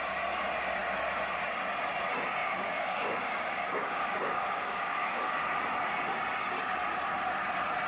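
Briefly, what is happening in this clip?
LNER A4 Pacific steam locomotive 60009, a three-cylinder 4-6-2, running past with its coaches: a steady train sound on the rails.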